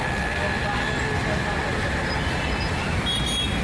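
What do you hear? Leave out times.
Street traffic with motorcycles going past and a few short vehicle horn toots, over indistinct voices.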